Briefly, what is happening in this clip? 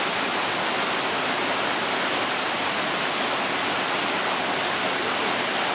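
Steady rush of water flowing over the rocks of a stony mountain river.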